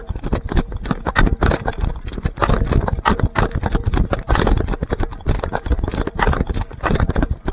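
Running footsteps pounding and scuffing over leaf litter and forest floor, a fast irregular run of thuds, with the jolting of a body-worn camera.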